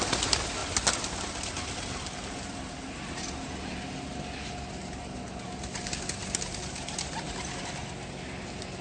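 A flock of feral pigeons taking off together with a clatter of wingbeats at the start, a few more wing flaps in the next second or so, then a steady background hum.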